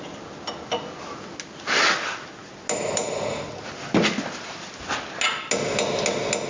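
Hammer striking a cold chisel used as a punch to drive out a brake caliper slide pin seized in its bracket: a string of sharp metal-on-metal taps, some ringing, with a quicker run of strikes near the end.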